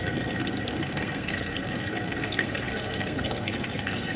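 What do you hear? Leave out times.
Aquarium water bubbling and trickling from an air stone or filter, steady, with many small pops.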